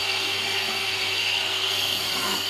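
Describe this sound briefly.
Electric sliding miter saw running at full speed with a steady high whine as its blade is brought down through a piece of wood.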